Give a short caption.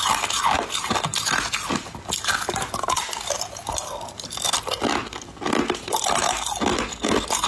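A person crunching and chewing hard ice cubes: a quick, continuous run of crisp cracks, with a couple of brief pauses.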